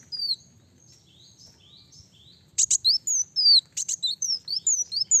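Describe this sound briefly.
Ruby-cheeked sunbird singing.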